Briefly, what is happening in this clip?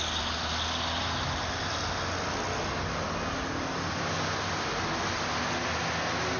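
Road traffic at a street junction.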